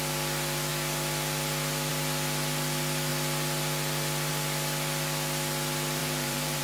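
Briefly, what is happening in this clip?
Steady electrical hum with a constant hiss, several even tones with the strongest low down.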